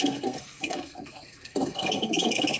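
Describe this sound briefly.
Mahindra Jeeto mini truck driving slowly over a rough dirt track, heard from inside the cab: a running engine under a constant, irregular clatter of knocks and rattles from the body jolting over the ruts.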